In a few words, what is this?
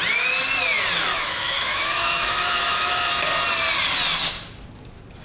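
cordless drill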